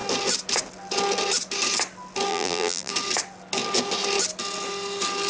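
Stepper motors of a belt-driven XY pen plotter whining in short stop-start moves as the pen draws, the pitch changing from one move to the next, with a few sharp clicks in between. The motors stop abruptly near the end as the drawing finishes.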